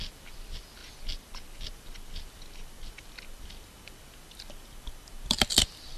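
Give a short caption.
A person chewing raw carrot.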